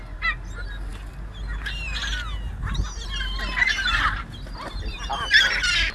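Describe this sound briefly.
A flock of herring gulls calling over one another as they compete for food.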